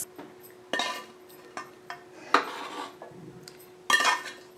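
Metal spoon scraping and clinking against an aluminium cooking pot as lamb curry is scooped out, in several separate strokes, with the loudest ringing knocks about a second in and near the end.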